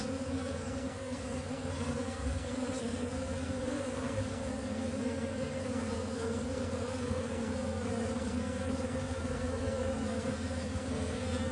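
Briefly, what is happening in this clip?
Honey bees of a colony buzzing in a steady, even hum over the open hive's top bars.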